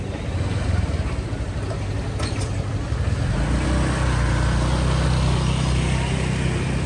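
A motor vehicle's engine running close by, a steady low-pitched sound that grows louder about halfway through and holds. A couple of sharp clicks come about two seconds in.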